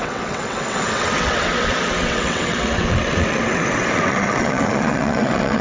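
Kingtech K102 model jet turbine running at low power while the model taxis on the runway: a thin high whine over a rushing hiss, growing steadily louder.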